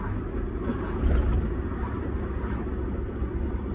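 Vehicle driving, heard inside the cabin, with a low rumble that swells about a second in. The driver hears a weird noise from underneath that sounds like a crowbar thrown into the suspension, and he ties it to the four-wheel drive having been disconnected.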